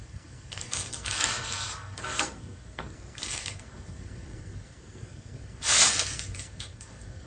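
Cardboard watch packaging and a clear plastic wrapper handled by hand: a few short scrapes and rustles, the loudest about six seconds in as the plastic bag is pulled off the watch.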